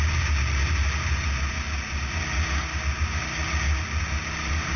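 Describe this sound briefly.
Go-kart engine, heard from the driver's helmet camera.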